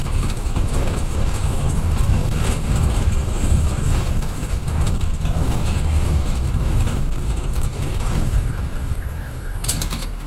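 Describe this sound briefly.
Minibus cabin noise heard from inside.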